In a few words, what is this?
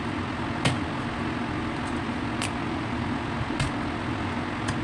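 knife chopping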